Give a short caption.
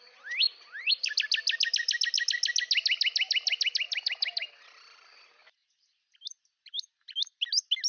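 Northern cardinal singing.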